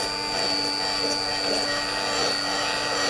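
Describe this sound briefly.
Stick blender (immersion blender) running steadily in a tall jar, a constant motor hum with a high whine, while sunflower oil is blended in to emulsify a Caesar salad dressing.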